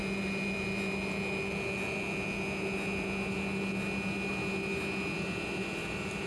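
A faint, steady hum with a constant hiss beneath it; nothing changes or stands out.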